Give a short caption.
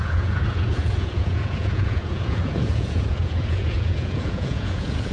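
Steady low rumble of a BNSF double-stack intermodal freight train rolling across an elevated flyover.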